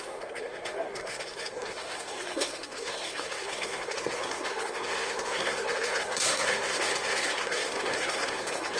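Hot, freshly cast copper-alloy ingots in a tub of quench water, the water faintly bubbling and crackling around them. A few sharper pops break through, the loudest about six and a half seconds in.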